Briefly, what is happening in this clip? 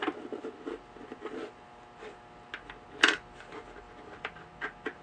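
Irregular small clicks and rustles of hands handling a moped's tail cover and its small screw and nut.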